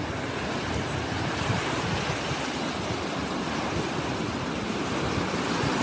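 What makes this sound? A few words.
ocean waves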